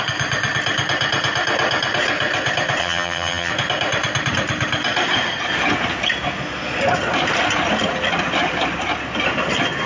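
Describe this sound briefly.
SANY SY225 crawler excavator's diesel engine working under digging load with a fast, even pulse.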